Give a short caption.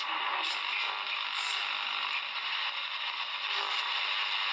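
Small portable AM radio's speaker hissing with static while its tuning wheel is turned by hand between stations.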